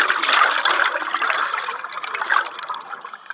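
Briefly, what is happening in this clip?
Scuba diver breathing underwater through a regulator.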